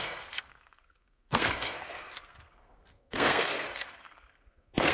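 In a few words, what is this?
rifle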